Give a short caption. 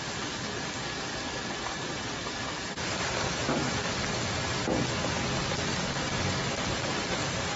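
Kimchi pancake batter sizzling in hot oil in a nonstick frying pan.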